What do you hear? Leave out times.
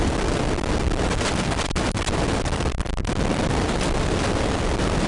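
Loud, harsh, steady noise at near full volume, with a heavy low rumble, like heavily overdriven, clipped audio.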